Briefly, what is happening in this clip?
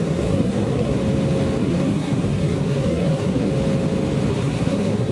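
Cabin noise of an Embraer E190 airliner taxiing: its two General Electric CF34 turbofan engines running steadily at low taxi power, heard from inside the cabin over the wing. A constant low rumble with a steady tone sits over it, unchanging throughout.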